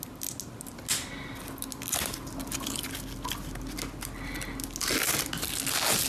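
Clear plastic shrink-wrap crinkling and tearing as it is peeled off a deck of cards: a few sharp crackles first, then denser, louder crinkling near the end.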